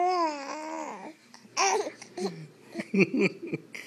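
Baby cooing: one long, high-pitched drawn-out sound that bends up and down. It is followed by a run of short, choppy babbling sounds made with his fingers in his mouth.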